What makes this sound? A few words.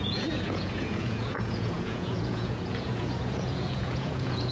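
ambience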